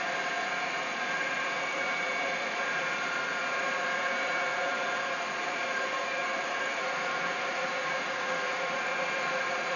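Steady machinery noise from running pumps and equipment in a nuclear power station's plant room: an even hiss with several steady whining tones over it.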